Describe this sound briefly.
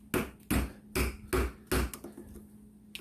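Hammer tapping metal on metal at a bearing stuck on a 1973 Moto Guzzi Eldorado handlebar spindle clamped in a bench vise, about seventeen sharp strikes in three runs. The bearing will not come off.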